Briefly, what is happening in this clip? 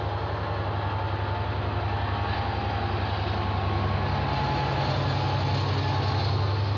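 Henschel diesel locomotive passing close by. Its engine runs with a loud, steady low drone and a fast, even throb.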